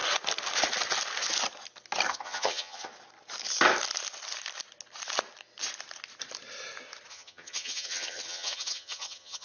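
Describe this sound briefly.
Crinkling and tearing of packaging as a Panini Certified hockey card box is opened and its foil card packs are handled.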